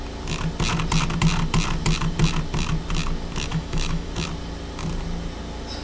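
A run of light plastic clicks at a computer desk, about three a second for some four seconds, over a low steady hum.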